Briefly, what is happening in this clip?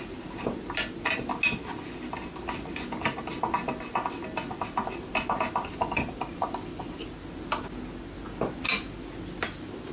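Small sharp metal clicks and taps of a screwdriver engaging and turning a small screw in a steel bracket on the lathe bed.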